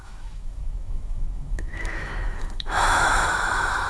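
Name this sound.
fake nails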